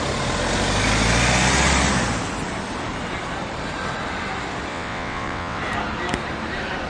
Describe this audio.
20211010 PlaçaCentreCivicParc Humans Traffic Nature Pleasant
Urban Ambience Recording at the square in front of the Baró de Viver Centre Cívic, by the playpark, Barcelona, October 2021. Using a Zoom H-1 Recorder.
Humans, Nature, Pleasant, Traffic